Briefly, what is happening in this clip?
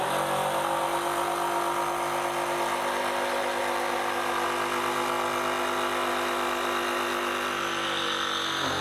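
SKIL 12V brushless jigsaw cutting wood in auto mode.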